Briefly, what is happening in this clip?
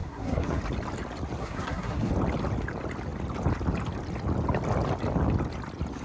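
Water lapping and splashing against the hull of a small homebuilt sailing skiff under way, a steady irregular chuckle with wind rumbling on the microphone.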